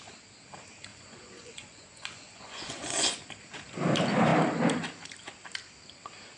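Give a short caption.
Close-up chewing and biting of boiled pork and rice eaten by hand, with many short, sharp, wet mouth clicks and smacks.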